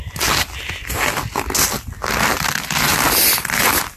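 Snow crunching in irregular steps and rustles, as of boots moving over a snow-covered roof.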